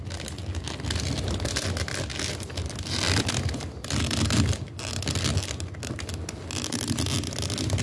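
Handling noise of a large plastic action figure being posed: hands rubbing and gripping the plastic body and limbs, a rough rustling with many scattered clicks and knocks.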